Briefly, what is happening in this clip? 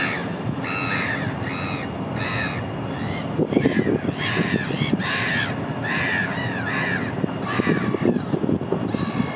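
A flock of black-headed gulls calling.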